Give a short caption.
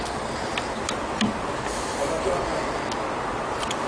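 Scattered light clicks and ticks from an antique Willcox & Gibbs chain-stitch sewing machine being worked, at an irregular pace.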